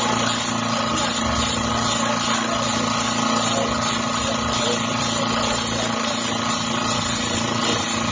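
Small air compressor running steadily with a constant hum, under the hiss of air from an airbrush being sprayed.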